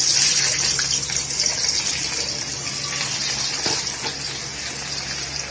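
Sliced onions hitting hot oil in an aluminium kadai: a sudden loud sizzle that eases into a steady frying sizzle.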